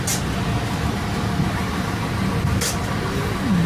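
Steady low drone of machinery at a parked airliner's boarding door, with two short sharp clicks, one about a third of a second in and one near three seconds in.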